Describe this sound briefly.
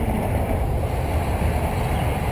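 Wind rumbling on the microphone.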